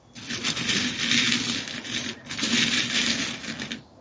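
A heap of small silver metal charms jingling and clinking as fingers stir and rummage through them in a dish, in two bouts with a brief pause between. Near the end comes a single sharp clink.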